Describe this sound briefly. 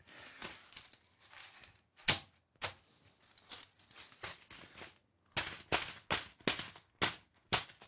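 Buttons on a large 3D-printed print-in-place clicker panel being pressed by hand.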